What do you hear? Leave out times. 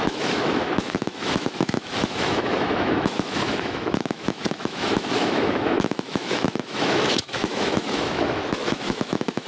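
Daytime aerial fireworks.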